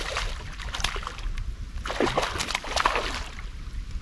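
Water splashing and sloshing in irregular bursts as a hooked tench thrashes at the surface; the longest burst comes from about two seconds in.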